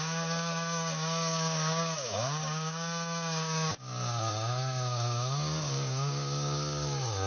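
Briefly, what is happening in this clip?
Two-stroke chainsaw running hard and cutting wood. Its engine pitch sags again and again as the chain bites into the cut and rises back as the throttle is held open.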